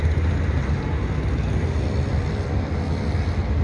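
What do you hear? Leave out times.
Steady city street traffic noise with low engine rumble.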